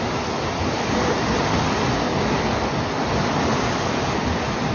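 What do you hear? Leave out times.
Steady rushing wash of the sea mixed with wind, with no distinct breaking waves and only gentle swells in loudness; wind flutters on the microphone.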